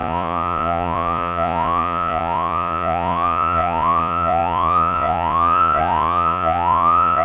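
Fire engine siren sounding in quick repeated rising sweeps, about three every two seconds, over a steady low rushing background.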